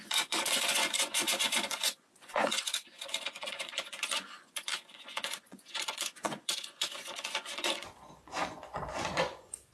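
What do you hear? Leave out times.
A screwdriver scrapes and clicks against screws in the plastic panel of a BMW Z4 E89 wind deflector as the screws are backed out. Light clicks and rubbing follow as small trim parts are handled.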